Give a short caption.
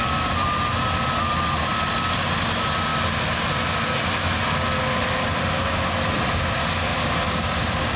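Shantui DH17C2 bulldozers' diesel engines running steadily as they work the mud.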